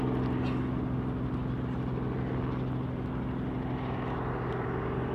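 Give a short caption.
The Fokker Dr.I triplane's original 1917 Oberursel rotary engine running at low power as the plane taxis, a steady drone.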